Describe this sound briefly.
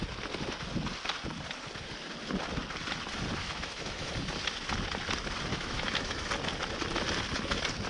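Wind buffeting the microphone over the rolling noise of a Specialized Enduro mountain bike's tyres on a leaf-covered dirt trail at speed. Frequent knocks and clatters come from the bike going over bumps.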